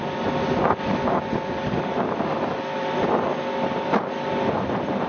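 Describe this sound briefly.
Wind buffeting the microphone over a steady multi-tone hum of ship's engines and machinery, heard from high on a ferry's deck.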